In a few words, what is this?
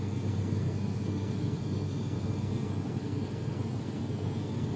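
aircraft engine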